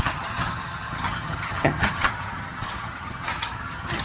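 Footsteps on rough ground and handheld camera handling noise: a few scattered short scuffs and knocks over a faint low hum.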